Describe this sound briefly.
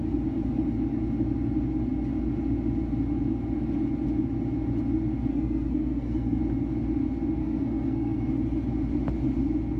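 Steady roar of a Boeing 767-300ER's jet engines and airflow heard inside the cabin during the climb after takeoff. A few faint, steady whining tones sit above the roar.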